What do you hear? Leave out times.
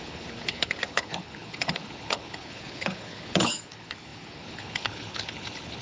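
Scattered small metal clicks and clinks of a wrench and hardware as the nut is worked off the alternator's power-wire terminal.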